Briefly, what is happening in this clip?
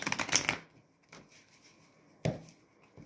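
A deck of playing cards being riffle-shuffled.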